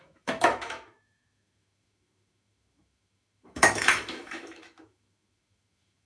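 Toiletry bottles knocked off a windowsill by a cat, clattering into a ceramic washbasin: first the pump soap bottle, then a can about three seconds later, each a short rattling crash.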